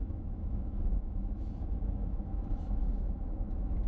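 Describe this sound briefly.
Steady low road and tyre rumble inside the cabin of a moving Mercedes-Benz EQC 400 electric SUV.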